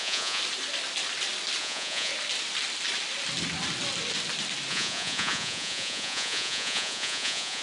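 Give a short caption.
Heavy rain falling on a wet paved yard: a steady hiss thick with the patter of drops.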